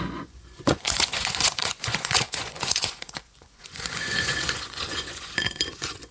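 Plastic snack bag crinkling as it is cut open with scissors, then a pile of small fried rice crackers poured out, rattling and clinking onto a plate for a few seconds.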